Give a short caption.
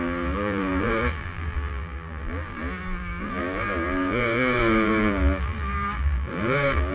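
Motocross dirt bike engine revving hard and backing off over and over, its pitch repeatedly climbing through the gears and dropping for the corners, heard from the bike itself, with scattered knocks.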